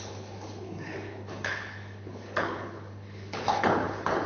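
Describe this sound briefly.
Table tennis rallies: the ball clicking off rackets and the table in quick back-and-forth strings, three rallies with short pauses between, over a steady low hum.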